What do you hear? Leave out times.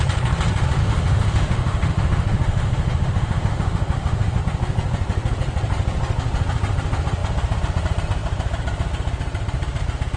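Steam-powered Land Rover's steam engine running with a fast, even beat as the vehicle drives off.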